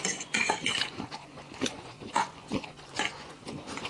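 Several people eating fast: irregular clinks of cutlery against plates mixed with chewing and other mouth sounds.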